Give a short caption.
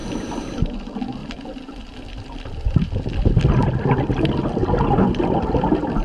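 Scuba regulator breathing.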